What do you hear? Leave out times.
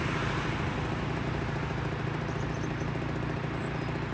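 A small engine running steadily.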